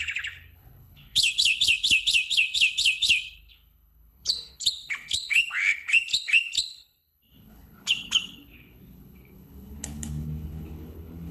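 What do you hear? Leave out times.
Black-winged myna singing in full voice.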